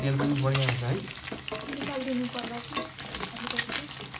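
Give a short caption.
Pork chunks sizzling in a nonstick wok while a wooden spatula stirs and turns them, with frequent scrapes and knocks of the spatula against the pan.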